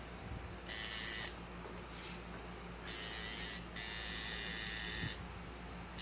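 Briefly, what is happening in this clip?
Electric tattoo machine buzzing in repeated short bursts as it is switched on and off.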